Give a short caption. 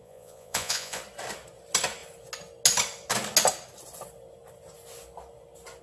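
Kitchen knives knocking and clacking on a wooden cutting board as fish fillets are handled.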